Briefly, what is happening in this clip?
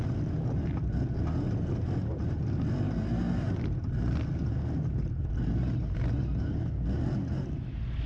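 Quad bike engine running steadily under load as it drives over rough ground, with frequent short knocks and rattles from the ride.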